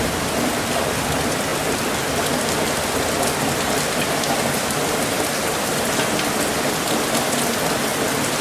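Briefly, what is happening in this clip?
Steady rain, an even hiss of drops.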